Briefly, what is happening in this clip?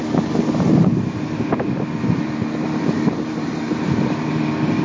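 Yamaha outboard motor running steadily at speed under load while towing a water skier, over the rush of the boat's wake. Wind buffets the microphone.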